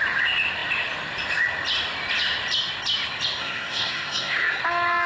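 Birds calling in the dawn chorus: squawks and chirps, with a run of quick harsh calls in the middle. About four and a half seconds in, a long steady horn-like note begins and holds.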